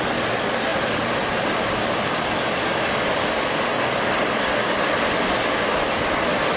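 Marion 7800 walking dragline walking on its shoes, a steady, even mechanical noise from the machine as it steps along.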